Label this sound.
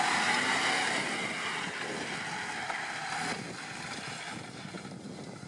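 car engine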